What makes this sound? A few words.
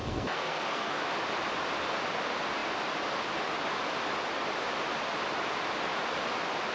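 river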